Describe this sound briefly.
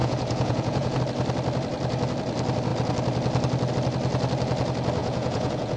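Domestic sewing machine stitching fast and without a break for free-motion quilting: a steady rapid needle rattle over the motor's hum.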